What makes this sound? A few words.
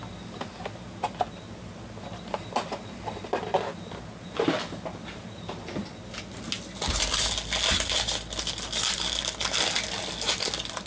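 card pack wrapper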